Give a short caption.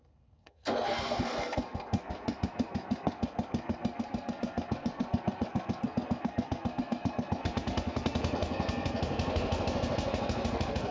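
Wheel Horse Commando 800 lawn tractor being started.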